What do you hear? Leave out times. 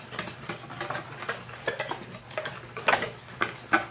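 Wire whisk stirring dry seasoned flour in a plastic tub, making quick, irregular ticks and taps as the wires knock against the container.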